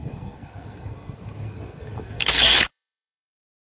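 Low wind rumble and handling noise on a phone's microphone, then a short, loud handling knock and rustle about two and a half seconds in. After it the sound cuts off to silence.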